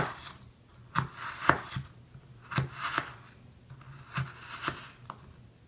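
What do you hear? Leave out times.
Kitchen knife chopping crumbly solid bubble bars on a wooden cutting board, each stroke a sharp knock with a crunch.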